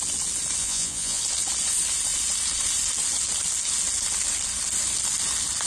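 Masala-coated fish shallow-frying on a cast-iron tawa, a steady high sizzle.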